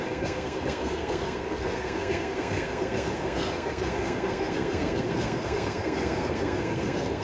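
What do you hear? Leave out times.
Freight train of rail tank wagons rolling past close by, wheels clicking over the rail joints over a steady rumble.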